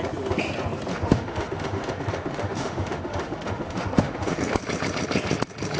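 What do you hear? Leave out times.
Antique single-cylinder air-cooled stationary gas engine running cold and unevenly, its firing strokes coming in an irregular, stumbling train as it struggles to stay running.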